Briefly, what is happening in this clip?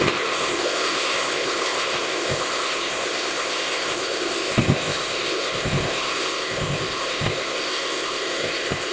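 Electric hand mixer running steadily, its beaters whipping egg yolks, whole eggs and sugar in a plastic bowl.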